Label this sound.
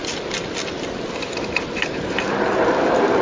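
ratchet wrench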